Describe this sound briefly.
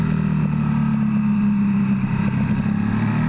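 KTM 1290 Super Duke GT's V-twin engine being ridden hard, its revs climbing and falling again and again through the corners and gear changes.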